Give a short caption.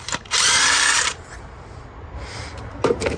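Cordless DeWalt impact driver unscrewing spark plugs in short runs.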